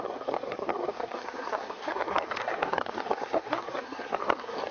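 Irregular crunching and crackling of movement over a dry gravel track, with deep knocks on the microphone scattered through it.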